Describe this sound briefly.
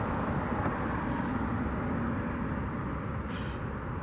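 Steady road-traffic noise, trucks and cars passing, with a few faint clicks.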